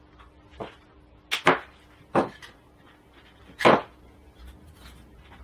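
A handful of sharp clicks and knocks from small hand tools and coax cable connectors being handled on a workbench while coax cables are terminated. Two come close together near one and a half seconds in, and the loudest is about three and a half seconds in.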